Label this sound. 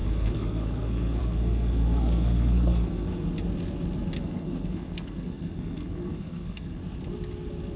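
car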